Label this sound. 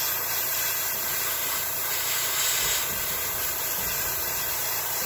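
airbrush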